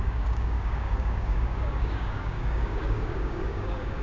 Brno, Lužánky - park ambience
11:33 Brno, Lužánky
(remote microphone: AOM5024/ IQAudio/ RasPi2)
Jihomoravský kraj, Jihovýchod, Česko, 29 September 2021, ~12:00